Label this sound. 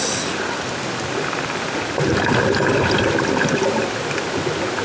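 scuba breathing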